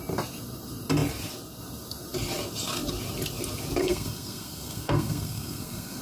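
Wooden spatula stirring panch phoron seeds in hot mustard oil in a nonstick frying pan. It knocks against the pan a few times, the loudest about five seconds in, over a faint sizzle of the seeds frying.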